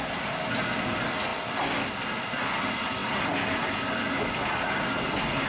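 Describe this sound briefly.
Steam-hauled train of Western Maryland Scenic Railroad engine 734 in motion: a steady rumble and hiss of steam with scattered knocks and clanks from the cars.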